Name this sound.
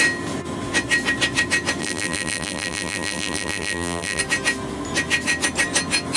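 hammer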